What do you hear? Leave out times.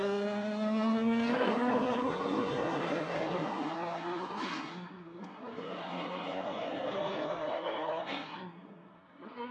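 Porsche 917K's air-cooled flat-twelve racing engine accelerating hard.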